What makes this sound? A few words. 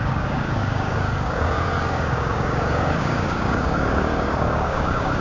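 siren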